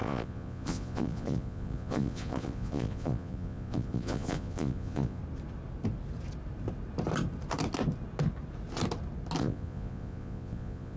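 A moment of street noise cuts off about half a second in. Then the keys of a manual typewriter strike irregularly, in uneven runs, for about nine seconds and stop.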